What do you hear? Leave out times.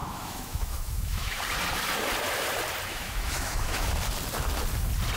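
Sea waves washing ashore, swelling and fading several times, with wind rumbling on the microphone.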